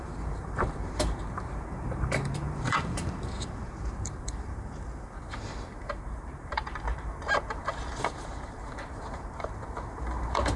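Scattered light clicks and taps of a screwdriver and hard plastic while screws are driven into a car door mirror's plastic housing to refit the mirror-adjuster unit. One sharper click comes about two and a half seconds in and two more near the end.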